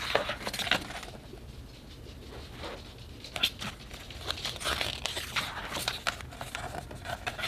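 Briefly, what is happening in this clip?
Packaging being handled during an unboxing: paper and plastic wrappers crinkling and rustling in several bursts, with scattered sharp clicks and taps.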